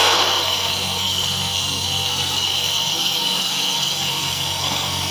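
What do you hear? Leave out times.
5-axis CNC router spindle running while its tool mills a white foam block: a steady high hiss over a low hum.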